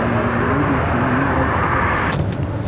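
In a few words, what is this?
vehicle engine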